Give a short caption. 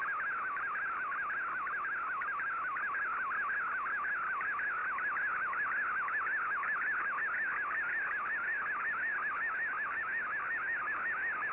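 Shortwave digital-mode broadcast received on an Icom IC-R8600 in AM: the picture signal of an MFSK64 image transmission, a rapidly warbling tone sweeping about between roughly 1 and 2 kHz as it carries the image line by line, over steady shortwave hiss.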